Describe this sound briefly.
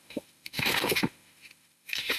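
Paper pages of a thin paperback picture book being turned and handled, rustling and crinkling.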